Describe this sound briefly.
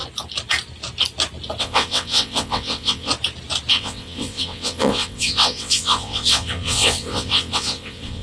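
Close-miked chewing and mouth sounds of someone eating rice and greens by hand: a dense, irregular run of wet clicks and smacks.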